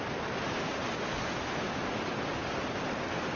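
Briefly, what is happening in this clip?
Lake Superior waves washing and breaking against a rocky shoreline, a steady rush of surf.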